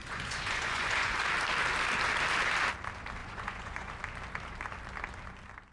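Audience applause at the close of a talk, full and dense for about three seconds, then dropping suddenly to fainter, scattered clapping that cuts off near the end.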